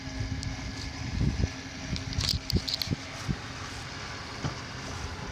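Ford pickup's engine idling steadily. About one to three and a half seconds in, a run of low thumps and sharp clicks stands out above it.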